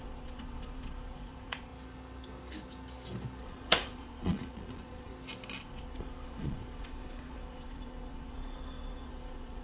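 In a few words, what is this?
circuit board handling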